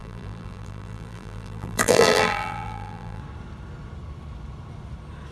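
A metal cooking vessel knocked or set down with a sharp clang a little over one and a half seconds in, ringing out and fading over about a second.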